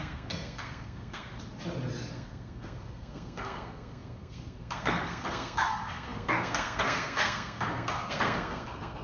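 Table tennis rally: a ping-pong ball clicking off paddles and the table. It starts with a few scattered hits, then from about four and a half seconds in comes a quick, even run of about three hits a second.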